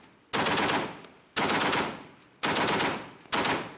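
M2 Browning .50-calibre heavy machine gun firing four short, loud bursts about a second apart, each ringing out and fading before the next.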